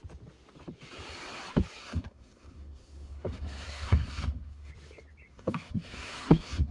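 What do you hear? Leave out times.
Hand-sanding a wooden board with a sanding block.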